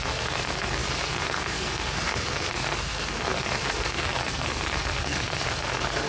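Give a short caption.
Steady light rain pattering, many small drop ticks over a soft hiss.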